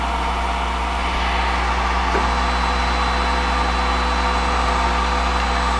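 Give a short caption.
Steady hum and fan noise from a Snapmaker 2.0 laser engraver running, with a few faint ticks.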